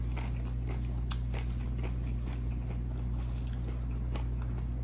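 Close-miked chewing: soft, irregular mouth clicks of someone eating with the lips closed, over a steady low hum.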